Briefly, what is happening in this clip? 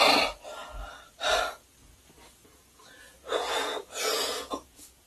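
Heavy breathing from exertion during dumbbell curls: a few forceful breaths.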